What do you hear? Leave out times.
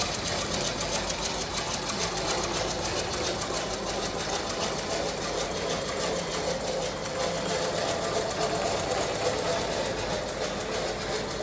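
Mamod Meccano live steam engine running a Meccano-built O gauge locomotive.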